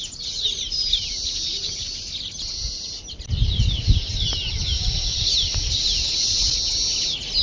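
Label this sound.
birds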